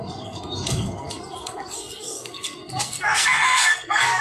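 A rooster crowing: one loud call about three seconds in, with a brief break partway through.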